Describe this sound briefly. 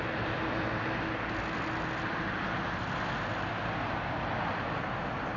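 Boeing 747-400 airliner landing.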